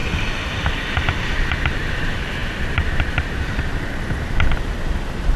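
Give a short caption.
Mountain bike rolling on an asphalt path.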